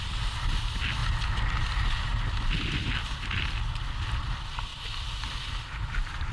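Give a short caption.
Wind buffeting an action camera's microphone with a deep rumble while a windsurf board sails over choppy water, the hiss of spray and chop underneath.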